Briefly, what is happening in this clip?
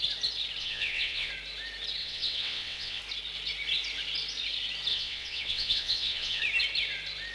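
A dense chorus of small birds chirping and twittering continuously over a steady background hiss.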